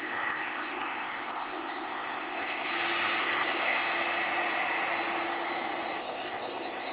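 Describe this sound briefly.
McDonnell Douglas MD-11F freighter's three turbofan engines running at taxi power: a steady jet whine with high held tones, growing louder as the jet turns toward the microphone.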